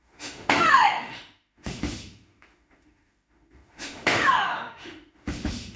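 Taekwondo kicks and punches slapping against a hand-held kick paddle and focus mitt: four sharp hits in two pairs, the first hit of each pair longer and with a falling squeal.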